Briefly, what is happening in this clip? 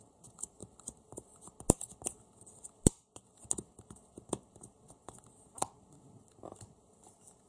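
Wooden spoon scraping and clicking against a clear plastic cup as Play-Doh is dug out, with irregular small clicks and rustles from fingers working a plastic toy free of the dough.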